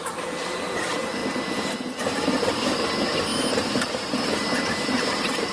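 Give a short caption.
Inside a moving tram: the steady running noise of wheels on rails and the motors, with a constant hum and occasional clicks and rattles from the car.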